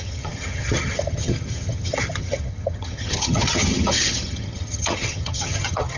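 Handling noise as a leather side skirt panel is fitted and pressed into place beneath a pedicure spa chair: scattered light clicks, knocks and rustles, with one louder thump about three and a half seconds in.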